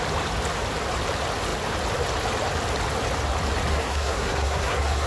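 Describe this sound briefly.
Shallow rocky stream running over and around stones in small riffles: a steady rush of flowing water.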